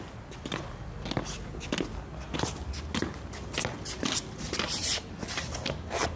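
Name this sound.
footsteps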